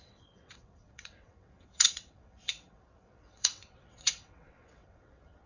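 Sharp metallic clicks of a hand-forged flintlock lock's hammer (cock) being worked back and forth on the lock plate by hand, several clicks spread over a few seconds. The hammer is being test-fitted and still has some play in it.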